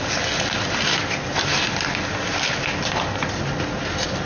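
Liquid rosin flux on circuit-board pads sizzling under a hot soldering iron, a faint, irregular crackle of small ticks that thins out near the end.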